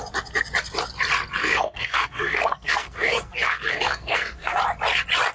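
Hand brush scrubbing a plastic birdcage tray under running water, in quick rasping strokes several a second.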